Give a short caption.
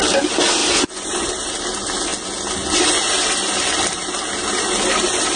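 Onions, green chillies and mint frying in oil in an aluminium pot, sizzling.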